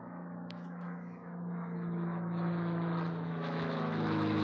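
A Sonex light aircraft with a six-cylinder Jabiru engine droning overhead in flight, the steady propeller and engine note growing louder as the plane comes closer.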